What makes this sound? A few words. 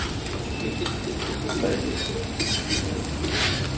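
tableware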